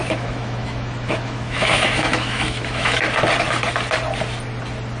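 A cardboard perfume box and its paper insert being handled and rustled, with light crackling and sharp little clicks in two bursts, about two seconds in and again from about three to four seconds in. A steady low hum sits underneath.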